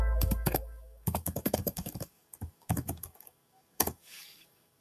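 A deep bass boom with a ringing tone hits at the start and dies away over about a second. Then come quick runs of computer keyboard typing clicks and a last single click.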